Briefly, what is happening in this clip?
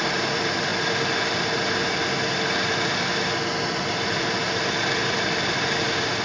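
Drilling machine spindle running steadily with an even hum, as a small drill bit bores into a broken-off zinc-plated M4 screw lodged in an aluminium router base.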